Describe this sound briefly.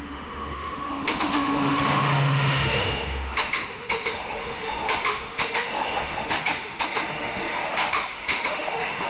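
State Railway of Thailand Alsthom diesel-electric locomotive passing close by.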